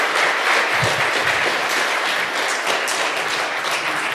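Audience applauding, a dense patter of many hands clapping that thins out toward the end.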